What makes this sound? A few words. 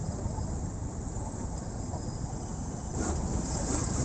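traffic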